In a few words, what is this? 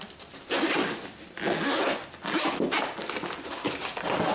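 zipper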